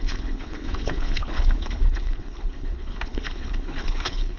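Tractor engine running with a steady low rumble while mud and water slosh around it, with scattered clicks and knocks.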